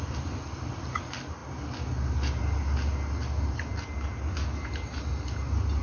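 A steady low rumble throughout, with scattered small clicks and smacks of someone eating rice and adobo by hand, fingers on the plate and chewing.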